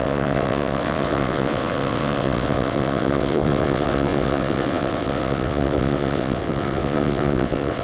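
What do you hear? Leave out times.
Kubota DC-70G Plus combine harvester running steadily with its diesel engine under load as it harvests rice, growing gradually fainter as the machine moves away.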